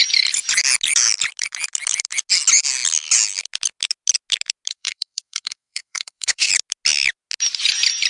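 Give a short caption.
Swiftlet lure-call recording: a dense chorus of high twittering chirps and rapid clicks, blended from the sounds of swiftlets roosting, with their wingbeats.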